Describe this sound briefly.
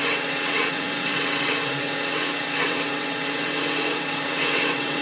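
Wood lathe running with a steady motor whine while a turning tool scrapes and cuts shavings from a spinning wooden goblet.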